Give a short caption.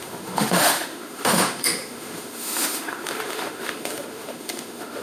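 Plastic soapmaking cup and utensils handled and set down on a tabletop.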